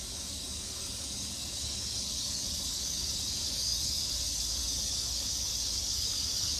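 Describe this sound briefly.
A steady, high-pitched insect drone that slowly grows louder, over a low outdoor rumble.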